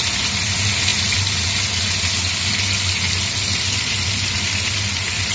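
Floured pork pieces sizzling steadily as they sear in hot olive oil in a stainless steel pot and are turned over, with a constant low hum underneath.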